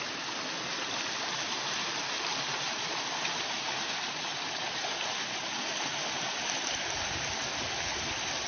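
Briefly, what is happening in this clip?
Steady rush of running water from a stream.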